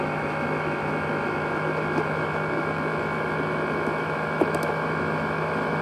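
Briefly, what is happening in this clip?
Asus X543UA laptop's CPU cooling fan running at high speed, a steady whine of several tones.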